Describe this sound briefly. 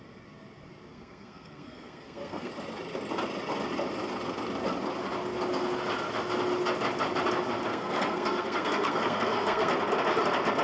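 GateKeeper, a Bolliger & Mabillard wing coaster.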